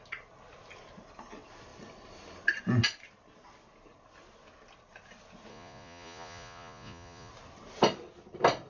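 Forks clinking and scraping on plates during a meal, with a couple of sharp clinks about two and a half seconds in and two more near the end.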